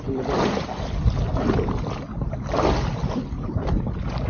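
Irregular splashing and sloshing of seawater beside a small boat as a big hooked tuna is fought at the surface close to the hull.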